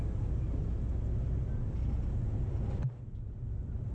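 A moving tour boat's engine drone and water rush, with wind buffeting the microphone. About three seconds in the rushing drops off abruptly, then builds back.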